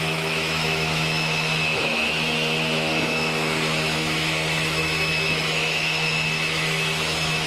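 Electric car polisher (machine buffer) running steadily with its pad on a truck hood, cutting oxidized single-stage paint with compound: a steady motor hum and whine whose pitch dips briefly a few times.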